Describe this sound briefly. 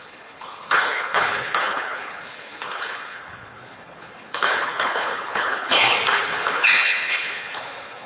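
Table tennis ball clicking off rubber-faced paddles and the table in several quick rallies, each hit a sharp click with a short ringing ping. The hits come in bursts of rapid back-and-forth exchanges, with quieter pauses between points.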